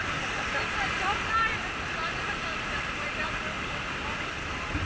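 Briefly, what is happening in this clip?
Whitewater rapids rushing steadily around an inflatable raft, running fast at high flow, with occasional low thumps and bumps on the microphone.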